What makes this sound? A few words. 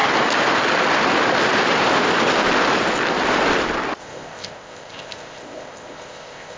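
tarp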